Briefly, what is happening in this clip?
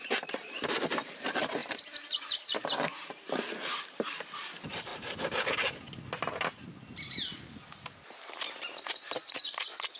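A large curved knife cutting raw chicken wings on a metal tray: repeated sharp knocks of the blade striking the tray, and several runs of fast back-and-forth rasping as the blade saws and scrapes at the meat and joints.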